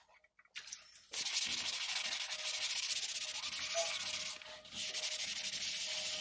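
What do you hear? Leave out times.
Hand wet-sanding a motorcycle helmet shell with sandpaper: fast scratchy back-and-forth strokes in three long spells.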